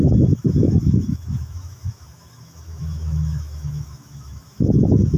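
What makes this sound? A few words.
knife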